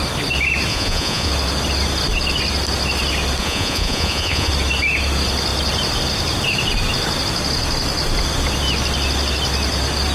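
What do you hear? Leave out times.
Insects buzz in a steady, pulsing drone.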